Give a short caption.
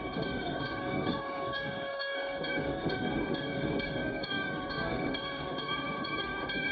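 Iron electric gong bell of a railway level crossing ringing continuously, its hammer striking rapidly and evenly to give several overlapping ringing tones, signalling that the crossing is active for an approaching train.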